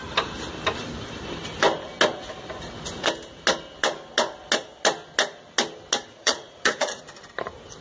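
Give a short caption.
Hammer tapping on a 10 mm nut driver used as a drift, knocking the centre-stand and rear-brake-pedal pivot shaft out of a Yamaha YBR Factor 125. A couple of light taps come first.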